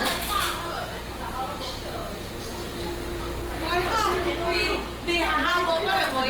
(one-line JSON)
{"title": "臺中第二市場, Taichung City - Walking through the market", "date": "2016-09-06 17:22:00", "description": "Walking through the market, Traffic Sound", "latitude": "24.14", "longitude": "120.68", "altitude": "87", "timezone": "Asia/Taipei"}